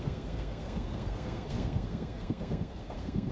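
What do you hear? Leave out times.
ICF passenger coach running over rail joints and crossover points, heard from its open doorway: a steady low rumble of wheels on track broken by frequent irregular sharp clicks and clatters as the wheels cross the points, with a faint steady high whine.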